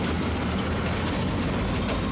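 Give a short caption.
Freight train passing over a wooden trestle.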